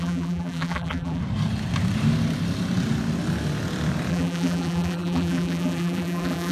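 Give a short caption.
Several dirt-track race car engines running around the oval, revving up and down in pitch as the cars go through the turns and pass close by.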